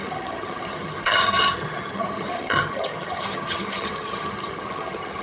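Metal kitchen tongs clacking as they are set down in a clay roasting pot: two sharp knocks about a second and a half apart, the first and louder one with a short metallic ring.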